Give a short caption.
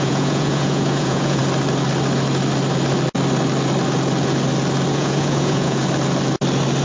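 Helicopter in flight heard from inside the cabin: a loud, steady drone of engine and rotor with a strong low hum. The sound dips very briefly a few times.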